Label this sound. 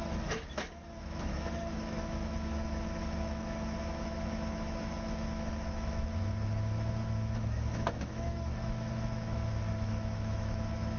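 track machinery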